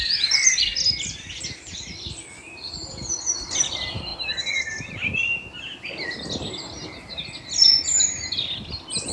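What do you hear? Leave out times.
Several small birds chirping and trilling in the trees throughout.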